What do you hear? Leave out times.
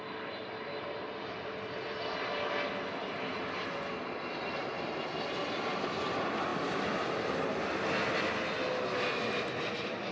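Boeing 777 freighter's twin GE90 turbofan engines at approach power as the jet comes in to land.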